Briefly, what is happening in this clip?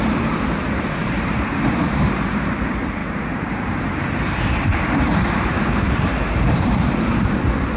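Wind buffeting the microphone in gusts over a steady, distant rumble of road traffic.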